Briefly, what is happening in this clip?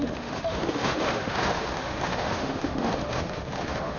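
Feral pigeons cooing, a series of low, rounded, wavering coos.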